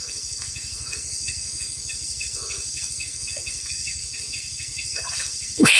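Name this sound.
crickets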